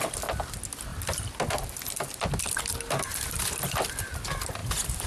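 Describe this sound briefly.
A wet fishing net with fish caught in its mesh being hauled in and dropped into a plastic tub: irregular knocks and slaps of net and fish landing, over a low rumble.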